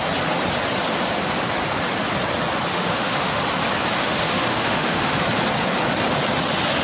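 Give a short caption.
Sea surf breaking and washing up the shore.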